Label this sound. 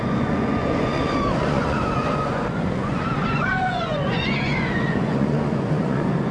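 ambient noise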